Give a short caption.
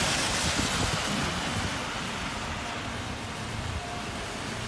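Tyres hissing on a rain-soaked road, heard from inside a moving car, with a low engine hum.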